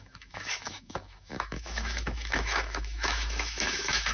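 Pages of a paperback picture book being handled and turned by hand: a run of short, soft paper rustles and crinkles that grows busier about one and a half seconds in.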